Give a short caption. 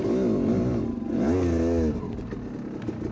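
2007 Yamaha YZ250's two-stroke single-cylinder engine being ridden off-road, revving up and dropping back over and over as the throttle is worked.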